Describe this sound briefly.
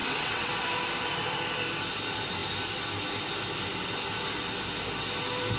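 Band saw running and cutting through a thick block of wood, a steady motor hum under the hiss of the blade in the wood.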